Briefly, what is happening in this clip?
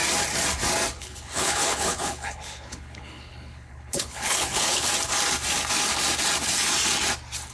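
A wooden board scraping over wet concrete in repeated back-and-forth strokes as a fresh slab is screeded and smoothed.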